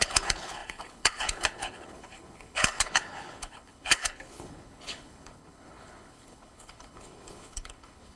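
Metal hand tools and bolts clicking and clinking against each other as a motorcycle's shift linkage is unbolted with an Allen key. Several sharp clicks come in clusters in the first four seconds or so, then only faint scattered ticks.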